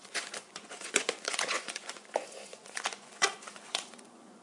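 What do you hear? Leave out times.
Latex modelling balloon being twisted and worked by hand.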